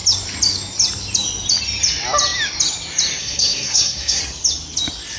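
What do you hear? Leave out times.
Small birds chirping and singing, many overlapping.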